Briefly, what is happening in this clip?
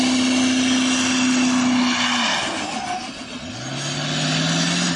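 Diesel pickup truck engines revving hard in a run of short clips: the pitch climbs in steps through gear changes.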